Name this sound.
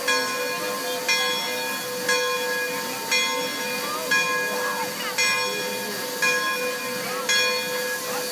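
steam locomotive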